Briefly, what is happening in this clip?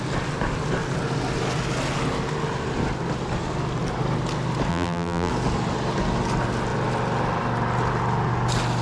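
Motorboat engine running steadily.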